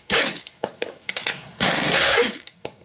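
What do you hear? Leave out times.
Impact wrench loosening a wheel's lug nuts in about four short bursts, each one rising and falling in pitch as the tool spins up and runs down.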